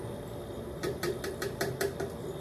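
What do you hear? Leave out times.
Small kitchen handling sounds as a little bottle of tea concentrate is emptied into a pitcher and handled at the counter.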